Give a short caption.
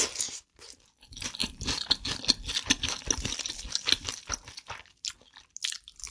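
Close-miked eating: someone crunches and chews sauced fried chicken and spicy stir-fried noodles, with wet mouth clicks between several louder bursts of crunching.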